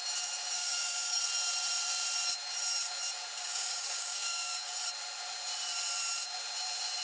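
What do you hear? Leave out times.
Dremel rotary tool running at high speed with its bit grinding into aluminum plate: a steady high whine over a rough rasping scrape that flutters as the bit is pressed into the metal.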